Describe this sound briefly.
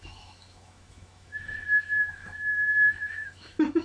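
A person whistling through a mouthful of crackers.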